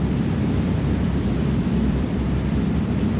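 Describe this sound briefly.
Steady low drone of a ferry's engines under way, mixed with the rush of water churned up in its wake.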